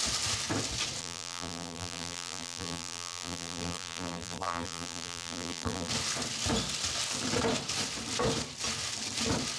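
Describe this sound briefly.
Gloved hands kneading and rubbing spice marinade into raw chicken legs on a plate: an irregular run of wet squelches and slaps of the meat, with crinkling of the thin plastic gloves.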